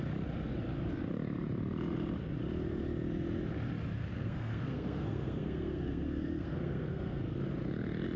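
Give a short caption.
KTM dirt bike engine, heard loud and close from on the bike itself, revving up and down without a break as the throttle opens and closes.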